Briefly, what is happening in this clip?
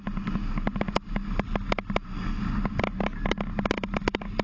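A mountain bike riding in heavy rain, heard through a camera fixed to the bike: a steady rumbling drone with many irregular knocks and clicks.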